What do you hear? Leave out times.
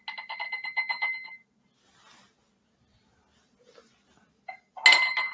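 A small sphere magnet clinking against a glass cup as it is set into the coil, each knock ringing with a glassy tone.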